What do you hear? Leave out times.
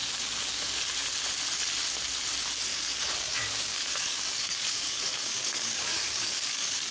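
T-bone steak frying in butter and oil in a skillet, a steady sizzle with scattered small crackles, as a spoon bastes the steak with the hot fat.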